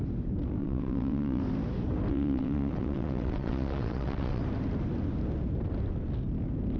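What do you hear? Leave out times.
Dirt bike engine running under way, its pitch rising and falling with the throttle, over a heavy low rumble of wind on a helmet-mounted camera's microphone.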